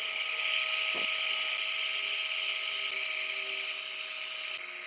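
Electric heat gun running, a steady whine from its fan over a rush of hot air, as it shrinks a heat-shrink solder-seal connector on a wire. The sound cuts in abruptly just after the start.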